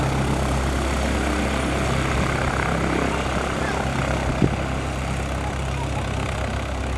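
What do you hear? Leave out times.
Cessna 172SP Skyhawk's four-cylinder Lycoming engine and propeller running as the plane taxis close past.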